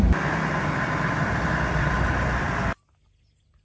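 Safari 4x4 driving on a dirt track, heard from inside the cabin: steady engine and road rumble. It cuts off abruptly about three seconds in, leaving near silence with a faint chirp or two.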